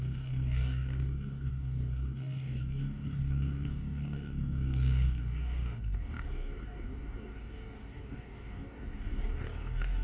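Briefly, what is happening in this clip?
Vehicle engines running steadily during a winch recovery, a Can-Am off-roader's winch pulling a truck stuck in a flooded mud trail.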